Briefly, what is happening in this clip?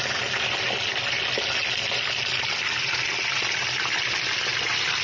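A few light clicks and knocks.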